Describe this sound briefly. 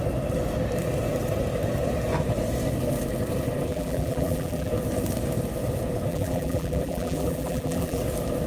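Chopped onion sizzling in oil in a nonstick frying pan as a spatula stirs it, with a few light clicks of the spatula on the pan, over a loud, steady roar of kitchen equipment.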